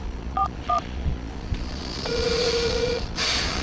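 Mobile phone keypad dialling tones, three short two-note beeps in the first second. Then comes a single steady tone lasting about a second, the ringback of the call connecting, and a brief rustle as the phone is raised to the ear.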